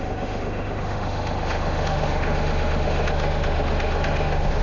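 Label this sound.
tractor engine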